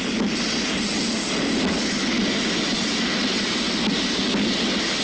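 Waste gunpowder and firework material going up in a controlled disposal burn, a loud, steady rushing roar with no single sharp bang.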